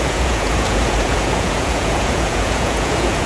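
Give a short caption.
Shallow stream rushing over rocks: a steady, even water noise.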